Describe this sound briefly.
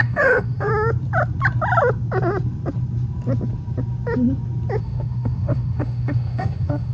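Three-week-old golden retriever puppy trilling.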